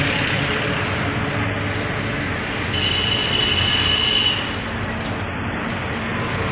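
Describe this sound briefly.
Steady street traffic noise, with a low rumble and a few short high-pitched tones.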